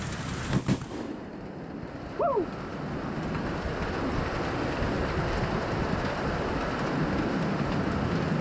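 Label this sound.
shotgun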